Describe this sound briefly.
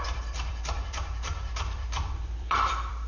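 Chef's knife julienning bell pepper on a wooden cutting board.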